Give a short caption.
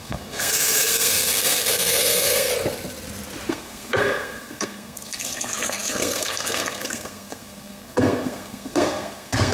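Kitchen tap water running in short spells, among sharp knocks and clicks as a drip coffee maker's carafe, lid and filter holder are handled.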